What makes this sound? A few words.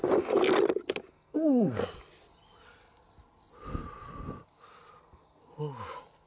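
rocks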